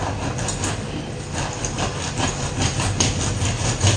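Lemon half being twisted and pressed on a plastic hand citrus juicer, giving a faint string of irregular little clicks.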